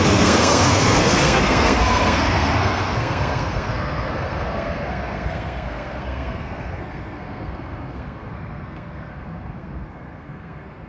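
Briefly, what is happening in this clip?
Boeing 737 jet airliner on landing approach with its gear down, passing low overhead.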